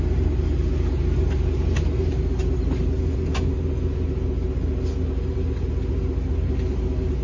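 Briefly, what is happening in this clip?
Small shuttle bus engine idling, a steady low rumble, with scattered light clicks and knocks as passengers climb aboard.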